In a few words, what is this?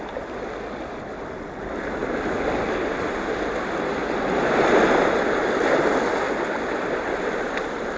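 ocean waves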